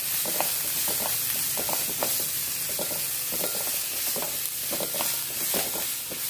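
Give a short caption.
Chopped onions sizzling in hot coconut oil in a pan, stirred with a spatula that scrapes and knocks against the pan again and again.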